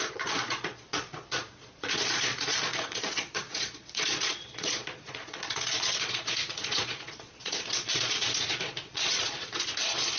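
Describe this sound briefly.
Foil-lined packet of gulab jamun mix crinkling and crackling in irregular bursts as it is shaken, squeezed and tapped to empty the powder onto a steel plate.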